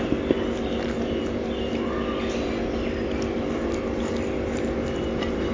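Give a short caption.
A person eating rice and dal with her hand: quiet chewing and mouth sounds.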